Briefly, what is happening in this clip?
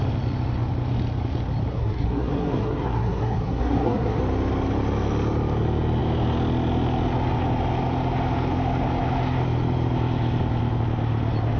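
Quad bike's engine running steadily while being ridden at speed, pitch bending only slightly.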